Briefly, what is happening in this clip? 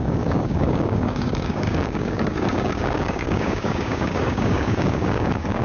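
Wind rushing over the microphone of a moving motor scooter, with the scooter's engine running steadily underneath.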